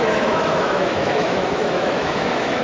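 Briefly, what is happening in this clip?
Ambient noise of a large sports hall during a judo contest: indistinct background voices.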